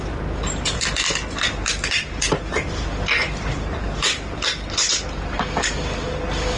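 Crab shell cracking and crunching as the legs and body are bitten and pulled apart by hand: many sharp, irregular snaps and cracks in quick succession.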